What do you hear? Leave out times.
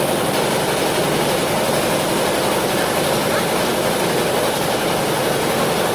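A steady, unbroken engine-like drone with a low hum.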